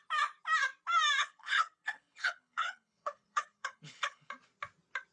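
A boy laughing hysterically in a long string of high, squealing bursts. They come faster and shorter as the laugh runs on, and grow fainter toward the end.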